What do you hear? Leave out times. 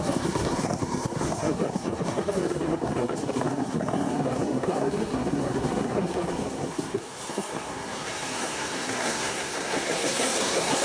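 Ex-Canadian National 2-8-2 Mikado steam locomotive #3254 running with a train, steam hissing and wheels clattering on the rails.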